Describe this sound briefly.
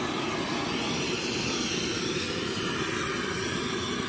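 K45G4 model turbine jet engine running steadily at idle on the ground, a loud even rush with a thin high whine above it.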